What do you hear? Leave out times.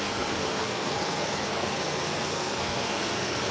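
Western Star 4900 vacuum truck's diesel engine running as the truck creeps forward at low speed, under a steady rushing noise.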